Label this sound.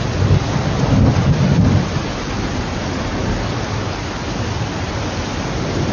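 rain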